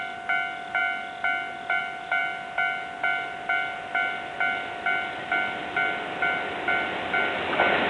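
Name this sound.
freight train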